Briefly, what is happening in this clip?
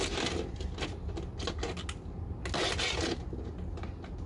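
Scissors cutting through a thin plastic soda bottle.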